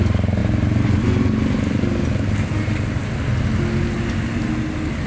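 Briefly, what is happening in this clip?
Motor vehicle engine running close by in street traffic.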